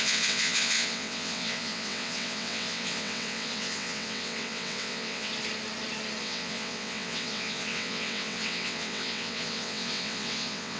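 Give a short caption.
Food frying in hot oil in a pan on a gas stove, a steady sizzle.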